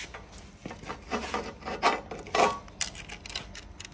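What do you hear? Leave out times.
Plastic LED tail light and its mounting studs handled by hand and fitted against a steel bracket: quick runs of light clicks and taps.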